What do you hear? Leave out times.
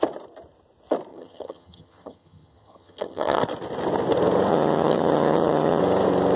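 A few knocks and clicks.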